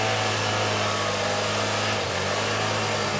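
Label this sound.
ATV engine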